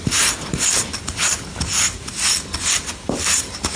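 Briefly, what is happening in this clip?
Pumice grill brick scraping over a short-haired American Bully's coat, raking out dead undercoat hair.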